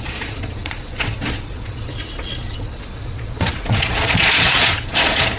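Rubber spatula scraping and pushing a sticky marshmallow and oat mass across baking paper on a metal baking tray: a quick run of rustling scrapes that begins about three and a half seconds in. Before that there is only a low steady hum.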